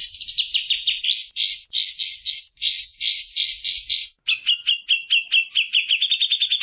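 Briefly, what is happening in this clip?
Kapas tembak bulbuls singing and chattering in a group: fast runs of repeated high, sharp notes and trills that change from phrase to phrase with brief pauses, played as a masteran recording for a magpie-robin to copy.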